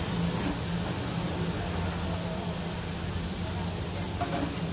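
Potato fries deep-frying in hot oil in a wok, a steady sizzle; the fries are crispy and nearly done. A short sharp sound stands out near the end.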